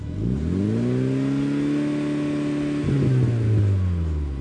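Exhaust of a first-generation Mitsubishi Eclipse GSX's turbocharged 2.0-litre four-cylinder on its stock-size turbo, revved from idle. The revs climb, hold for about two seconds, get a louder push about three seconds in, then fall back to idle near the end.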